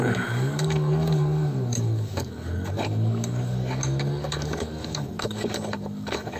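A thin stiff-wire hook clicking and scraping against the plastic latch of a locked car glove box as it is worked in to press the lock open. Twice a man hums low for a second or two over the clicks.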